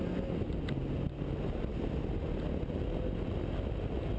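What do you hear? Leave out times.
Mazda MX-5 Cup race car's four-cylinder engine, heard from the open cockpit. It idles with a short blip of the throttle.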